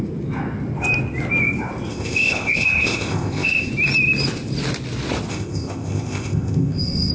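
A person whistling short, high notes about twice a second to call the hunting dogs. Sharp rustling and crackling comes through the middle, and a single higher held note near the end.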